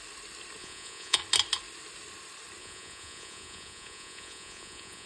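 Spiced onion masala frying in oil in a pan, a steady sizzle, with a quick cluster of three or four sharp clicks about one and a half seconds in.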